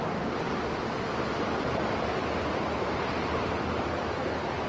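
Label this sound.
river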